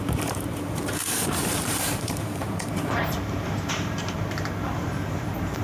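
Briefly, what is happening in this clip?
Taped cardboard shipping parcels being handled.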